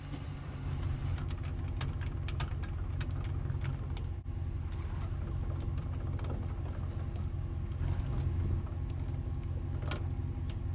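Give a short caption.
An engine idling steadily.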